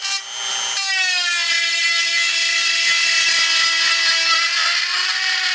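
Handheld electric rotary tool with a cutting bit running at a steady high-pitched whine as it cuts into the ABS plastic of a motorcycle fairing to enlarge a hole. The level dips briefly just after the start, then the whine holds steady.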